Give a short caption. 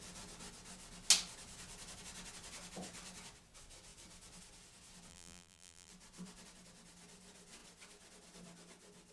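Steel wool rubbed quickly back and forth over the black-painted body of a musky fish replica, making a faint, steady scrubbing hiss. This is the stage where the black base coat is knocked back to bring out the scale detail.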